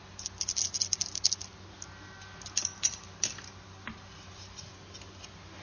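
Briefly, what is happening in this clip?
Small plastic parts of a PlayStation controller clicking and rattling as the face buttons are pushed out of the shell and handled.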